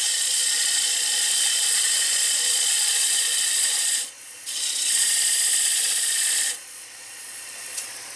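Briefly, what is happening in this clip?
Wood lathe motor running with a steady hum while a hand-held turning tool cuts a recess into the face of a spinning wooden disc. Several long stretches of cutting noise.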